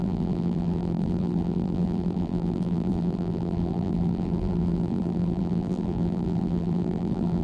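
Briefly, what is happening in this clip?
Airbus A320-200 jet engines heard from inside the cabin by the wing, running steadily as the airliner taxis onto the runway.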